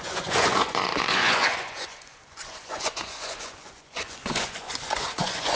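Foam packing insert scraping and rubbing against the sides of a cardboard box as it is worked loose and lifted out. There are a few sharp knocks in a quieter pause midway, and then the rubbing starts again.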